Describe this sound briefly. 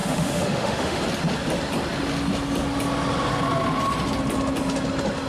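Stadler GTW 2/6 diesel railcar passing close by on metre-gauge track. Its running noise builds up, holds loud with a steady hum and wheels clicking on the rails.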